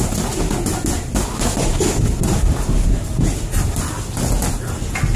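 Sparring boxers' gloves landing punches and feet shuffling on the ring canvas: an irregular, quick run of thuds and slaps.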